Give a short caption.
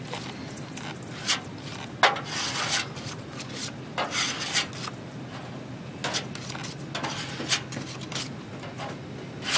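Body filler being spread onto a car body panel with a flat spreader: a run of short, irregular scraping strokes, with occasional clicks of the spreader against the panel and the mixing board.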